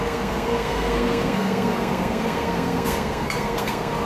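Restaurant room tone with a steady hum, and a few light clinks of a fork against a plate about three seconds in.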